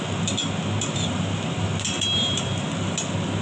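Metal spatula scraping and clinking against a steel wok about seven times as scrambled egg is broken into small bits, over a steady sizzle of frying.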